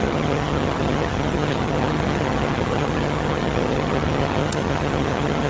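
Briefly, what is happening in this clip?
River rapids: fast water rushing over rocks in a shallow riffle, a steady, even rush.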